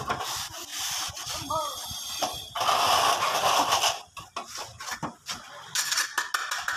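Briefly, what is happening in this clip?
A plastering trowel scraping and rubbing over fresh cement render in several strokes.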